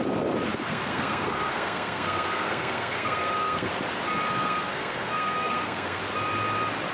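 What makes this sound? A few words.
backup beeper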